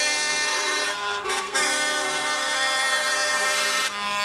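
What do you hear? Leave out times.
Truck air horns sounding almost without a break, several horn tones at once.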